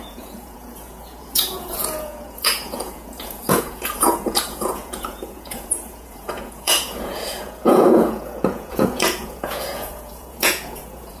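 Ice crunched between teeth right at a microphone: sharp cracks every second or so with softer crackling between them, and one longer, duller crunch about two-thirds of the way in.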